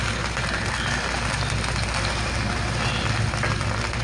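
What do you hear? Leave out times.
Skewered barbecue chicken sizzling on an electric grill, with a steady hiss and many small scattered crackles.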